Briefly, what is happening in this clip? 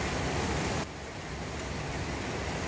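Rain falling steadily, a dense even hiss that changes abruptly in tone and level a few times.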